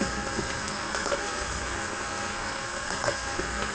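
A few faint, scattered clicks from a computer keyboard and mouse, some in quick pairs, over a steady low background hum.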